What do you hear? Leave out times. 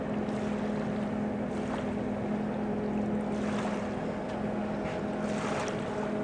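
Distant engine drone of the ferry MV Salish Orca: a steady low hum with a fainter higher steady tone, getting slightly louder as the ship approaches. A few short clicks sound over it.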